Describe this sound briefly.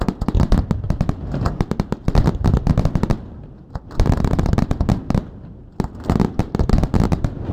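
Fireworks display: a dense barrage of aerial shells bursting with rapid bangs and crackling, broken by a few short lulls.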